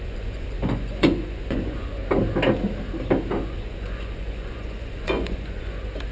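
A handful of short knocks and clicks from a worker moving about and handling rigging gear in brush: a cluster between about one and three and a half seconds in, with one sharper click just past a second, and one more knock past five seconds, over a steady low hum.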